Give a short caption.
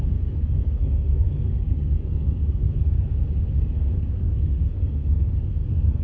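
Freight train rolling across a grade crossing, heard from inside a stopped car as a steady low rumble.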